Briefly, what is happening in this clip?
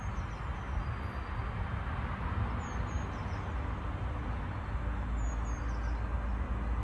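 Garden birds chirping in short repeated calls.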